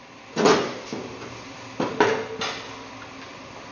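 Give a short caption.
Thin aluminium sheet panel being handled and set down on a steel workbench: a string of irregular knocks and clanks, some leaving the sheet ringing briefly.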